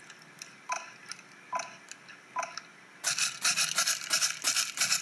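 Three short beeps about a second apart, recorded as sync beeps, then, from about three seconds in, a fast rhythmic crinkling of a plastic grocery bag crushed in the hands as foley for running footsteps on grass.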